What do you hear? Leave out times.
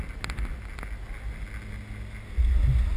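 Chairlift ride with wind on the microphone, a steady low rumble broken by a few sharp clicks.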